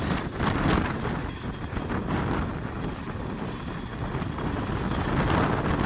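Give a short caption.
A team of horses hauling a heavy lifeboat on its wheeled carriage along a wet road, with wind on the microphone, growing louder as the team draws near.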